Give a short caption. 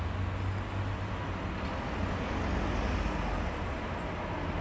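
Road traffic passing on a town street: car and heavy-vehicle engines and tyres.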